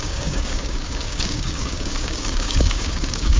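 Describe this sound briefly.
Mountain bike rolling on Maxxis XC race tyres through a wet, muddy trail: a steady wash of tyre and mud noise.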